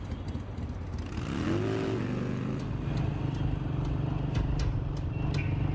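Motorcycle engine revving with a rising pitch about one and a half seconds in, then running steadily as the bike rides off.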